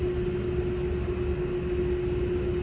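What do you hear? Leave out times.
Metra Electric bi-level electric double-decker train running along the track, heard from on board: a steady low rumble with a constant hum over it.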